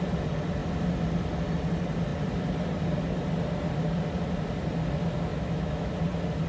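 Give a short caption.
Steady drone heard from inside a glider's cockpit on aerotow: the tow plane's engine and propeller droning ahead, mixed with air rushing over the canopy, unchanging throughout.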